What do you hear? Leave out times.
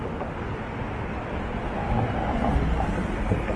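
Sydney light rail tram running along the street: a steady low rumble over city street noise.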